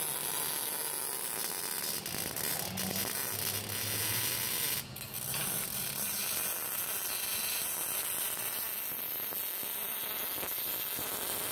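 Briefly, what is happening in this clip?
MIG welder crackling and sputtering as exhaust pipe is welded under the car, with shop work noise around it.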